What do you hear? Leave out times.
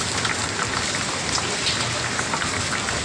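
Heavy rain falling steadily on clay-tile rooftops, with a dense scatter of sharp ticks from individual drops.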